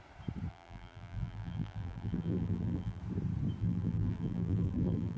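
Gusty wind buffeting the microphone outdoors: an irregular low rumble that grows stronger about a second in. A faint high chirp repeats about every half second behind it.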